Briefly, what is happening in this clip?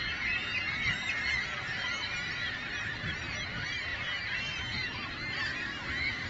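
A large flock of gulls calling continuously, many short squealing calls overlapping into a din.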